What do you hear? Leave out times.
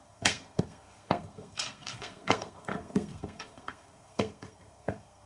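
Chunky Kid K'nex plastic pieces clicking and tapping against each other and the wooden tabletop as they are picked up and pressed together: a scattered, irregular run of light clicks.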